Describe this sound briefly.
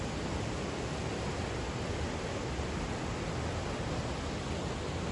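Johnston Creek's whitewater rapids rushing through a narrow rock canyon: a loud, steady rush of water.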